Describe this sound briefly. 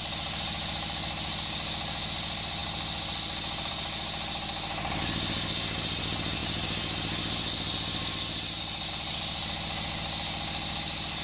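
Large circular sawmill running steadily, with its drive humming low and the big saw blade spinning with a high whine.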